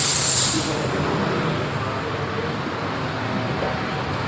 Sevilla, Provinz Sevilla, Spanien - Sevilla - Teatro Alameda - balloon filling
At the foyer ofv the Teatro de Alameda. The sound of balloons being filled with helium gas.
international city sounds - topographic field recordings and social ambiences
Sevilla, Spain, 9 October